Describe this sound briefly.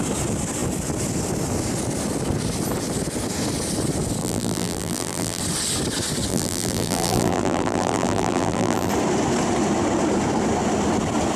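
Narrow-gauge steam train with NG/G16 Garratt locomotives hauling passenger coaches, heard running at speed: steady wheel and running noise over the track.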